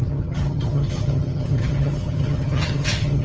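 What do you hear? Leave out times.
Room tone of a large meeting room: a steady low hum with a faint steady tone above it, and a few soft clicks and rustles now and then.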